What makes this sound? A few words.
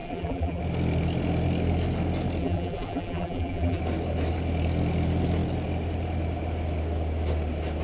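bus engine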